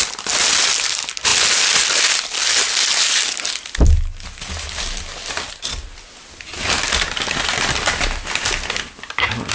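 Paper sandwich wrapper crinkling and rustling as a biscuit is unwrapped and handled. A single sharp thump about three and a half seconds in is the loudest sound, and softer paper crinkling returns near the end.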